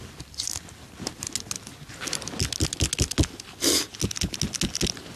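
Sharp metallic clicks and snaps of a Leatherman OHT multitool's folding tools being worked open and shut in gloved hands, a few at first, then a quick run of clicks through the second half with a brief rustle in the middle.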